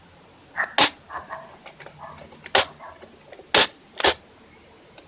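Plastic screen bezel of an HP Pavilion dv6 laptop being prised off by hand: four sharp clicks as its clips snap loose, one about a second in, one near three seconds, and two close together near four seconds.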